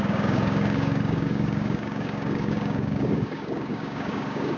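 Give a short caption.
Longtail boat engine running steadily under way.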